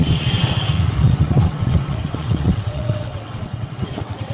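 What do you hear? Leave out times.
Yamaha R15 V3 motorcycle slowing down, its single-cylinder engine and road noise getting quieter as the speed drops.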